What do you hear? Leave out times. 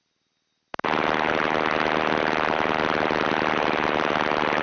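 Steady piston aircraft engine and cabin noise coming through the headset audio feed.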